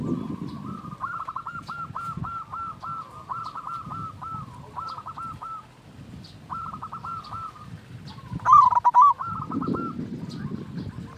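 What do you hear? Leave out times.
Zebra dove (perkutut) cooing without pause: repeated phrases of rapid staccato notes, broken by about six louder bursts.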